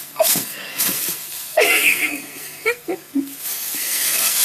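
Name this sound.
plastic bag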